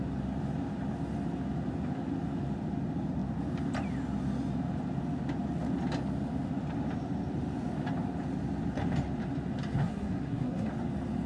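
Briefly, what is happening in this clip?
JCB 3DX backhoe loader's diesel engine running steadily under working load as the backhoe digs. Scattered short clanks and scrapes are heard as the bucket works through stony soil.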